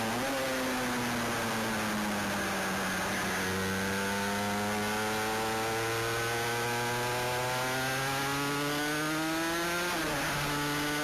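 Motorcycle engine heard from onboard at speed. Its pitch falls as it slows for a bend, then climbs steadily under acceleration. A short break about ten seconds in marks an upshift, after which the pitch climbs again.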